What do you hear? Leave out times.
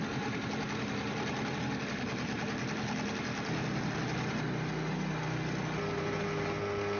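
Outboard motor of a small jon boat running steadily underway, its pitch shifting to a new steady note a few times.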